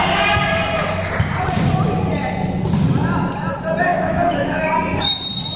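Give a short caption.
Indoor volleyball game in a large echoing hall: players and spectators calling and chattering over one another, with the ball being struck and knocking off the court.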